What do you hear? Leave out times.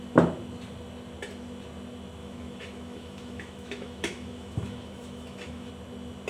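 Scattered light clicks and knocks of ceiling fan body parts being handled and fitted together while the screw holes are lined up.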